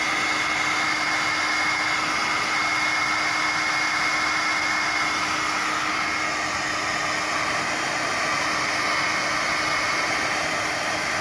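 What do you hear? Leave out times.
Electric heat gun running steadily, blowing hot air to shrink heat-shrink tubing over soldered wire joints.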